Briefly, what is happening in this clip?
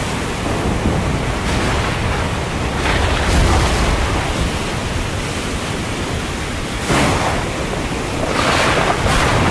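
Thunderstorm ambience: a steady rush of rain and wind.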